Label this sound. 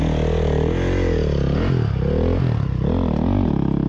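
dirt bike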